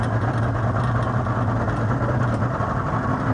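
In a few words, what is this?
boat engine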